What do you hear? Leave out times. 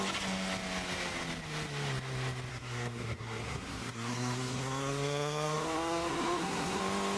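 KTM X-Bow's turbocharged four-cylinder engine at race pace from inside its open cockpit.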